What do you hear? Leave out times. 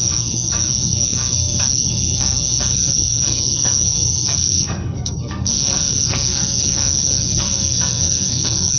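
Old radio transformer driven by a 555-timer PWM circuit and power MOSFET, giving a steady high-pitched whine over a low hum.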